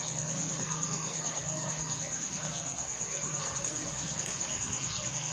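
Cricket trilling steadily: a high, evenly pulsed chirp that never lets up, over a faint low hum.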